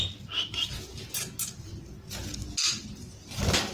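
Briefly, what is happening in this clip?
Budgerigar giving short, high-pitched chirps.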